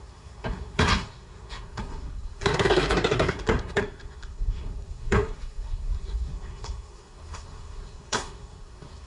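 Tilt cab of a Chevrolet Low Cab Forward 4500 box truck being tipped forward: sharp metal clunks from the latch and hinges, with a rapid rattle lasting about a second near the middle.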